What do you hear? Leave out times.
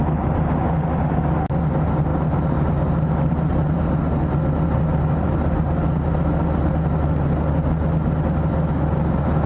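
Steady cabin roar of a Boeing 737-700 in flight, its CFM56-7B turbofan engines and the airflow over the fuselage heard from a window seat, with a steady low hum beneath.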